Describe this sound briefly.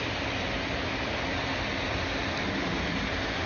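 Steady running rumble of a safari park vehicle heard from inside its cabin, with a low hum over it.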